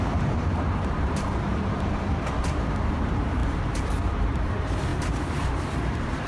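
Steady low vehicle rumble with a faint hiss and a few light clicks.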